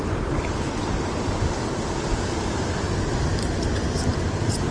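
Steady wind noise buffeting the microphone over the continuous rush of ocean surf.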